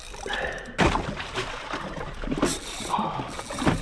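Water sloshing and slapping against a boat's stern, with a sudden loud splash about a second in and a few more slaps after it.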